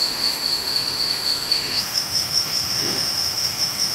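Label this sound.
insects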